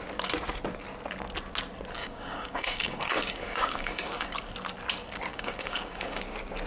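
Popeyes fried chicken being eaten close to the microphone: scattered crackles and crunches as the crispy breading is picked apart by hand and chewed, with two sharp crunches about two and a half seconds in.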